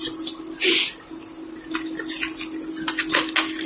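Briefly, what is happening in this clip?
Cardboard box being opened and handled by hand.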